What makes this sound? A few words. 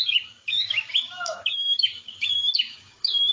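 songbird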